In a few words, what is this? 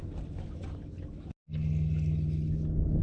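boat motor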